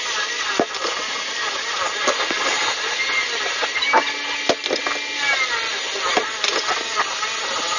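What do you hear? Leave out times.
Desoldering work on a circuit board: a scratchy scraping and rubbing, with a few sharp clicks from the spring-loaded desoldering pump.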